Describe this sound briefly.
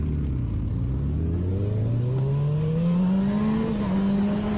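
Sportbike engine under hard acceleration: its pitch drops for a moment.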